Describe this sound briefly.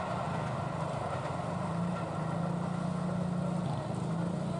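Small motorcycle engines running close by, a steady engine hum with no break.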